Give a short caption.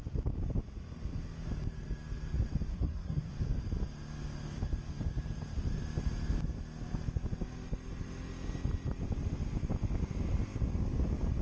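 Bajaj Discover 150F motorcycle's single-cylinder engine running under way in traffic.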